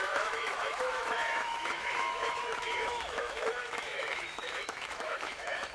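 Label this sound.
crowd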